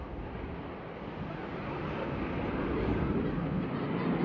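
Jet noise from an RCAF CF-18 Hornet's twin turbofan engines, a steady noise that grows steadily louder over the last few seconds as the jet comes in low over the airfield.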